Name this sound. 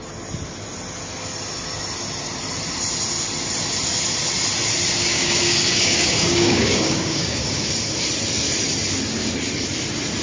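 freight train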